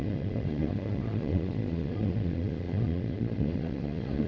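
Steady low rumble of a moving passenger train heard from inside the carriage, with a faint thin whine held steady above it.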